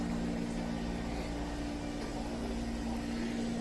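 A steady low mechanical hum with a few held low tones, the sound of the shop's running machinery such as its air handling.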